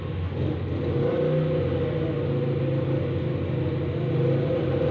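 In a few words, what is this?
engine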